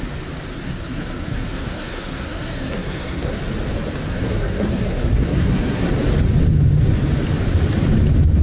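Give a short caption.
Thunderstorm: rain falls steadily while thunder rolls.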